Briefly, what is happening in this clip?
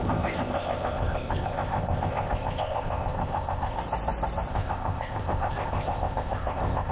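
A cicada calling.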